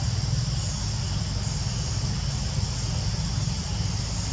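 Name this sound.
insects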